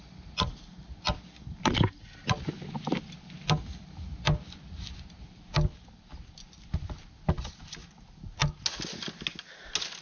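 A run of sharp, single knocks, roughly one every half second to second, with a short pause in the middle, followed near the end by a couple of seconds of denser rustling and clattering.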